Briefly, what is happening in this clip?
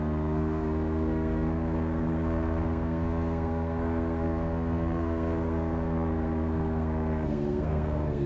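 Apollo RFZ 125cc pit bike's single-cylinder four-stroke engine held at high, steady revs on a top-speed run.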